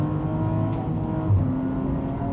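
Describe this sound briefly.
BMW M4 GT4's twin-turbo straight-six race engine pulling under full throttle.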